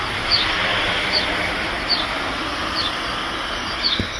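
A small bird calling over and over with short, high, downward-sliding chirps, about five of them at a little more than one a second, over a steady background hiss.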